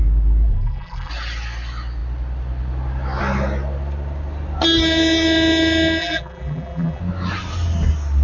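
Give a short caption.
Tata Intra V20 bi-fuel pickup's 1199 cc engine running steadily while being driven.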